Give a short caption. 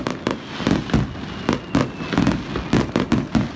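Aerial fireworks display: a rapid, continuous barrage of shell bursts and bangs. Several long, falling whistles sound high above the bursts.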